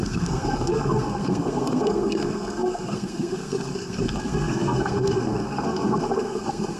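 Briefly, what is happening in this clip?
Underwater ambient noise on a dive camera.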